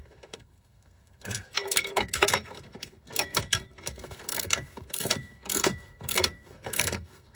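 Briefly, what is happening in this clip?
Socket ratchet wrench clicking in quick runs with short pauses, as it tightens nuts onto carriage bolts in a sheet-metal bracket.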